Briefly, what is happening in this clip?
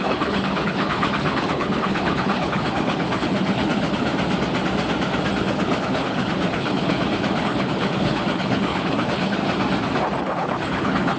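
Case steam traction engine working steadily under load as it pulls a plow through soil, a continuous dense mechanical running noise.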